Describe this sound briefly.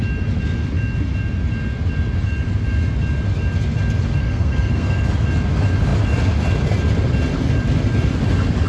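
Covered steel coil cars of a CN freight train rolling past: a steady low rumble of wheels on the rails, with a thin, steady high-pitched tone over it.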